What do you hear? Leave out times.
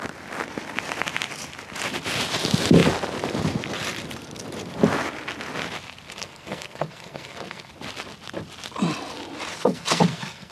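Scattered rustling, scraping and light knocks of hands working along a plywood footing form.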